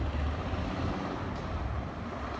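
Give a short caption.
City street ambience with the steady hum of traffic.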